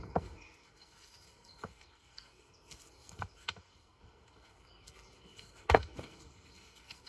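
Scattered sharp knocks of stone against stone as stones for a dry stone wall are handled and set, the loudest about five and a half seconds in.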